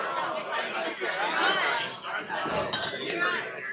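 Several people talking at once in overlapping conversation, with one sharp clink a little before three seconds in.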